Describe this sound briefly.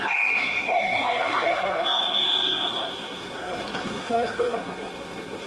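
Three long whistle blasts in quick succession, each at a different pitch, the last one the highest, over crowd chatter and shouting.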